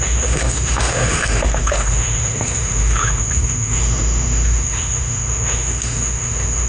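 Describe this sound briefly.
Crickets chirping steadily in the background, with a faint low rumble and scattered small clicks and knocks.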